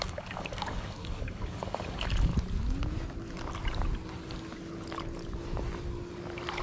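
A distant boat's outboard motor throttling up about two and a half seconds in, its pitch rising and then holding steady. Underneath, low water sloshing and small splashes close by.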